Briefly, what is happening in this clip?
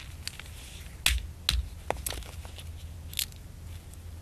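Acorns being handled and dropped one by one into a granite mortar hole, clicking and knocking sharply on the stone, with bits of crackly rustling.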